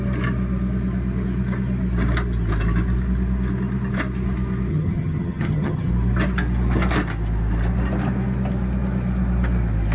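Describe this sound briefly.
A motor vehicle's engine idling steadily close by, with scattered clicks and knocks over it.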